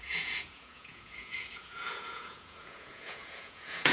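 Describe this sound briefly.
Makeup products handled on a table: faint small clicks and rustles.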